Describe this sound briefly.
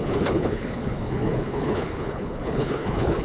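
Electric train pulling away and picking up speed: its motor whine rises in pitch in several stepped tones while the running noise grows louder.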